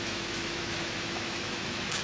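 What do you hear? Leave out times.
Steady hiss of air conditioning with a constant low hum.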